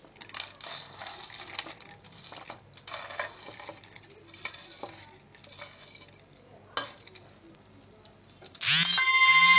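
Crisp fried badi (sun-dried lentil dumplings) crackling and crunching as they are broken up by hand over a steel mortar, with light clinks against the steel. Near the end a loud steady ringing tone starts suddenly with a rising sweep and holds.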